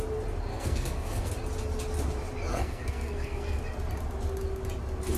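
Bus in motion heard from on board: a continuous low rumble of engine and road, with a thin steady whine that fades in and out, and frequent small rattles and clicks from the body and fittings.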